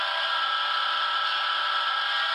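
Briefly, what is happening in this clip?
Sound decoder of a model SD40-2 diesel locomotive playing through its small onboard speaker.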